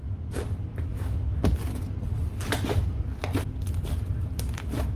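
Jelly slime being pressed and pulled by hand, giving irregular sticky clicks and crackles as it peels off the fingers and countertop. The slime is sticky from too much vegetable glycerin.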